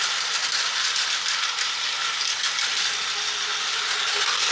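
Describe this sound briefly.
Battery-powered Plarail toy train running on plastic track: a small electric motor buzzing under a dense rattle of plastic wheels and cars.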